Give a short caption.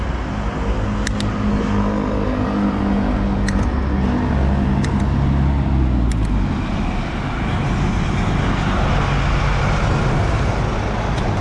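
Road traffic.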